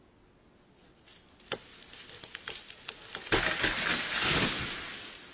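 A beaver-gnawed tree giving way at its chewed-through base: a string of sharp cracks and snaps of splitting wood from about one and a half seconds in. About a second later the trunk breaks off and comes crashing down, a loud rush of branches through the brush that fades out over the next two seconds.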